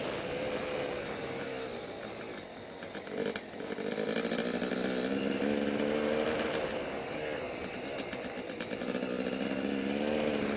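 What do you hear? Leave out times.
Yamaha YZ250 two-stroke dirt bike engine under way, revving up and down with the throttle so its pitch keeps rising and falling, easing off briefly a few times. A few sharp knocks come from the bike over the trail.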